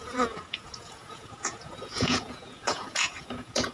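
A person chewing a mouthful of rice and chicken: a string of about six short, wet mouth clicks and smacks spread out over a few seconds, the loudest a little past halfway.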